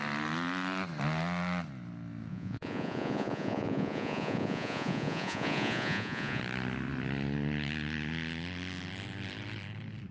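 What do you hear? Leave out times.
Motocross dirt bike engines revving up and down as the bikes accelerate, shift and ease off around a dirt track. The sound jumps abruptly several times as one bike gives way to another.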